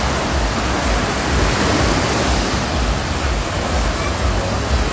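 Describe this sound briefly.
Black Sea surf breaking and washing up the shore.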